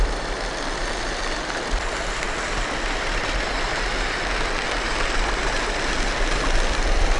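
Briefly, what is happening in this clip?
Remote-controlled motorized LEGO Technic 42006 tracked tractor driving, its electric motors and plastic tracks running over snow and stony ground.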